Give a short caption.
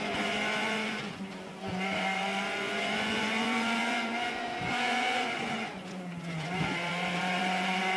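Honda Civic Group N rally car's four-cylinder engine, heard from inside the cabin, running at fairly steady revs.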